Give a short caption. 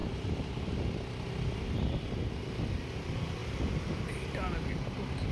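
Steady engine and road rumble from a moving vehicle in city traffic.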